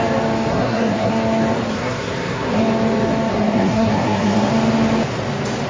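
Ferryboat's horn sounding two long, steady blasts: the first, already going, stops about two seconds in, and the second starts a second later and holds for about two and a half seconds.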